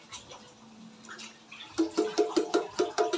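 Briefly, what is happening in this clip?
Canned fruit cocktail syrup glugging out of an upturned tin can into a metal strainer.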